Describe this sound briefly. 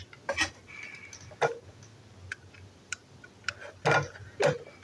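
Irregular small clicks, taps and rattles of a screwdriver against the plastic and metal parts of a toy train engine as it is unscrewed and handled.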